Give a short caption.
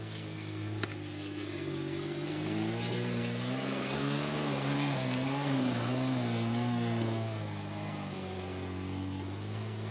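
80-series Toyota Land Cruiser's straight-six engine revving up and down as it works over rough trail, its pitch rising and falling.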